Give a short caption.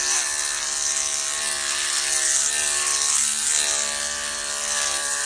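Electric dog-grooming clippers with a #40 blade running steadily, their hum wavering slightly in pitch as the blade is pushed through a thick felted mat of hair. The mat is very thick, so the clippers break through it only slowly.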